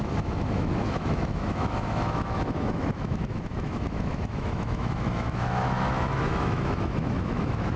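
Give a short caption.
Stock 2003 Suzuki SV650S's 645 cc V-twin engine under hard acceleration, its pitch climbing several times as it pulls out of corners and through the gears.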